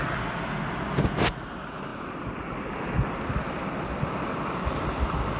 Soundscapes > Urban
Car passing by, recorded with a mobilephone Samsung Galaxy S25, recorded in windy and rainy evening in Tampere suburban area. Wet asphalt with a little gravel on top and car had wintertyres